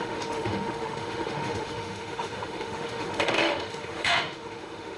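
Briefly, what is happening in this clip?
Beef tongue stew simmering in a pot with the lid off, stirred with a wooden spatula.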